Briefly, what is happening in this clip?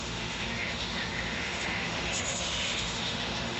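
Hummingbirds chirping around nectar feeders, many short, quick high twitters throughout, over a steady low rumble.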